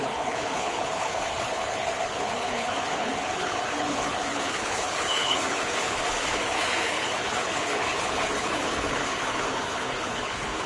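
Model freight train cars rolling past on the layout's track: a steady rolling noise, with faint voices in the room behind it and a short high beep about halfway through.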